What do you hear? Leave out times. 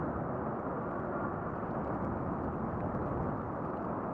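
Muffled water noise heard through an action camera held underwater beside a canoe.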